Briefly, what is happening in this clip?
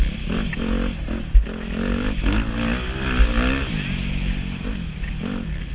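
Motocross dirt bike engine revving up and down over and over while being ridden, heard from a helmet-mounted camera, with a few sharp knocks now and then.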